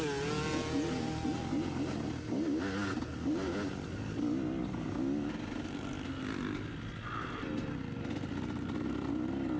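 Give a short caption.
KTM adventure motorcycle engines revving and running under load, their pitch rising and falling with the throttle.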